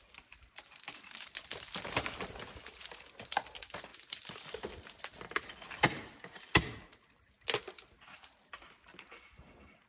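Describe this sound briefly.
Ice tools and crampons striking and scraping into hard ice.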